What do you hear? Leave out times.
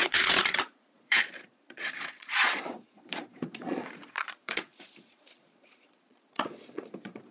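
Small magnetic balls being pressed, rubbed and scraped by hand into a packed layer: a string of short rasping rubs and clicks with silent gaps between them.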